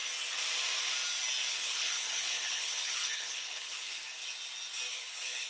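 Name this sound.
angle grinder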